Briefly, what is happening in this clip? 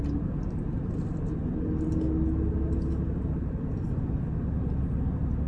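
Steady low rumble of a car's idling engine, heard inside the cabin, with a few faint small clicks.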